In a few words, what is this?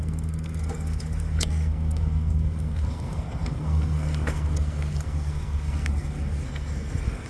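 engine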